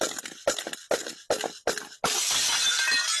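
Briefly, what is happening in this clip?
A glass jar packed with LEGO bricks knocking down concrete steps, about ten hard knocks.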